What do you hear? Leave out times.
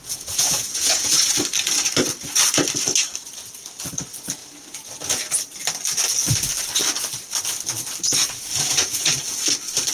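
Aluminium foil crinkling and rustling as it is unrolled, folded over and pressed flat by hand around a wooden beehive follower board, with a couple of dull knocks.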